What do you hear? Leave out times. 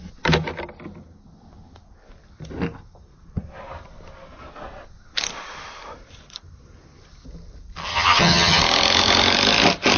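Cordless impact driver driving screws into pressure-treated 2x6 lumber, in two loud spells.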